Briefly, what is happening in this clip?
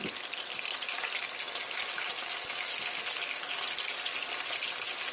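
Breaded flounder fillets frying in hot vegetable oil: a steady crackling sizzle.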